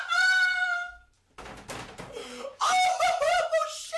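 A man screaming and yelling in excitement, wordless and high-pitched: one long held cry, a short break about one and a half seconds in, then a run of wavering whoops near the end.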